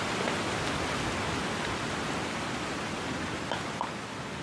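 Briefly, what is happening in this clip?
Sharp, separate knocks of a dry coconut shell being struck to crack it open, about fifteen hits in small clusters over a steady rushing hiss.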